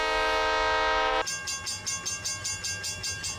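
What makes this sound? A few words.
train horn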